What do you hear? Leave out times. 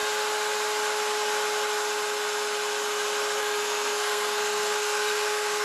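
Small electric motor running steadily with a constant whine, spinning a coin ring on a mandrel while it is sanded and polished by hand with abrasive paper and cloth, giving a steady hiss under the hum.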